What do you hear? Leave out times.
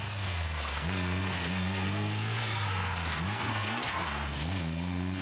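Mitsubishi Lancer rally cars driving hard one after another on a slushy stage, engines revving up and dropping back again and again as they shift gears, with tyres hissing through the slush.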